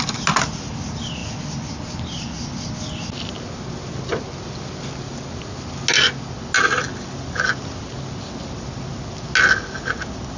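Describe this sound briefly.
Handling noises as gloved hands work with a headlight bulb, its box and a screwdriver.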